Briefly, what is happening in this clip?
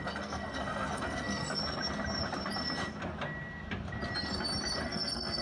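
Komatsu PC210LC-10 crawler excavator travelling on its steel tracks, the track links clanking and squealing over its turbo diesel engine running, with a travel alarm beeping repeatedly.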